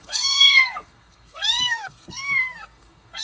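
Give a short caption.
Three-week-old kittens meowing with hunger before a feed.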